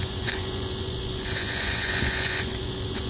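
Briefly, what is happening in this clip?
High-voltage arc buzzing and crackling as it runs through magnetite black sand between copper electrodes, over a steady electrical hum.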